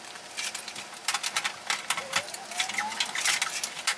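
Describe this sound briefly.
Knocks, taps and rattles of a ceiling fluorescent light fixture's diffuser cover being swung shut and pressed into its frame.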